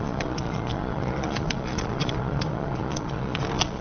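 Scissors snipping excess clear tape off a taped paper craft: an irregular run of short, crisp clicks over a faint steady hum.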